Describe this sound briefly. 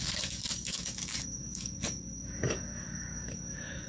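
Packaging being handled.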